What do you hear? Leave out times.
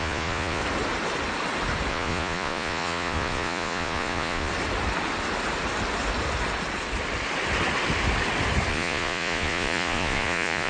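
Fast, shallow stream rushing over stones, with wind buffeting the microphone.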